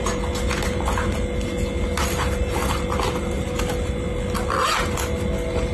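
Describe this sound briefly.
Packaging being handled during an unboxing: rustling and scraping with a few sharp clicks.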